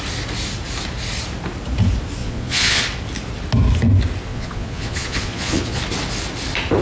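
Soft rustling of a cloth wiping fiddle leaf fig leaves, with one short hiss from a spray bottle misting the leaves about two and a half seconds in. Just after, two light knocks come as the bottle is set down on the marble countertop.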